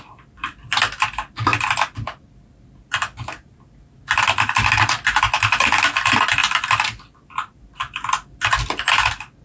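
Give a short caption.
Typing on a compact backlit keyboard: quick runs of key clicks broken by short pauses, with scattered single keystrokes between them.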